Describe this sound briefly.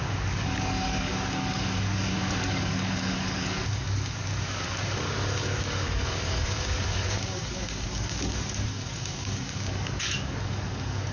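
Food sizzling quietly on a hot flat-top griddle, over a steady low hum, with a few sharp clicks.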